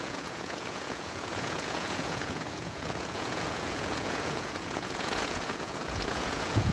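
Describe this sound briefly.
Steady hiss of rain mixed with wind and breaking surf, swelling and easing in gusts.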